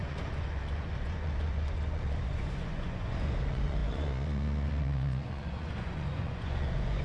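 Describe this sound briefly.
Semi truck's diesel engine running under way, its note climbing and dropping back in steps several times.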